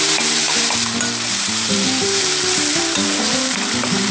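Shiitake mushrooms, onion and green onion sizzling in oil in a nonstick wok while a wooden spatula stirs them, with scattered taps and scrapes of the spatula on the pan. This is the last stir-fry after the green onion goes in.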